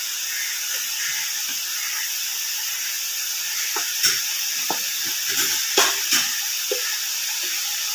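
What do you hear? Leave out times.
Soaked chana dal frying in chicken masala in a pressure cooker pot, sizzling steadily while a wooden spoon stirs it, knocking and scraping against the pot.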